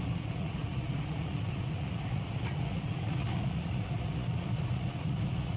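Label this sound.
sizzling oil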